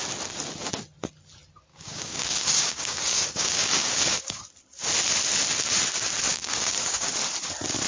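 Crackling, rustling handling noise of the phone moving against a clear plastic container, in three stretches with short breaks about a second in and again near the middle.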